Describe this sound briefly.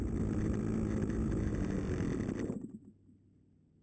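Glow engine of a .40-size RC trainer airplane running at low throttle as the plane rolls over grass.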